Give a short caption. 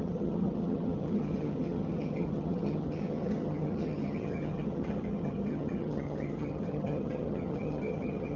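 Tram running along its track: a steady, loud rumble of wheels on rails, with a faint high squeal coming and going.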